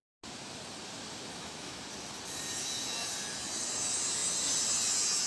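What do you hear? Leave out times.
A steady rushing hiss of outdoor ambience at a concrete spillway construction site.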